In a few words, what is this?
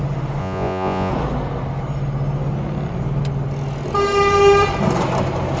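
vehicle horn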